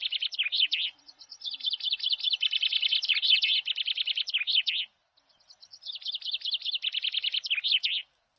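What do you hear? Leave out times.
A bird twittering in repeated phrases.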